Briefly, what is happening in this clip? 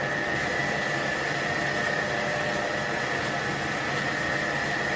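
Metal lathe running steadily with a high whine, its tool taking a light cut of about 0.1 mm to turn a recess into the shoulder of a locomotive axle.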